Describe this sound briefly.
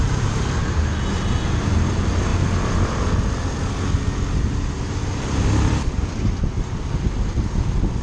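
Motorcycle engine running on the move in traffic, with steady wind noise rushing over the microphone.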